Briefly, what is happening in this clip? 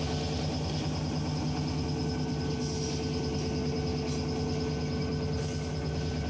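EMD GP7 diesel-electric locomotive's two-stroke V16 engine pulling a heavy train, a loud, steady drone with rolling-train noise underneath.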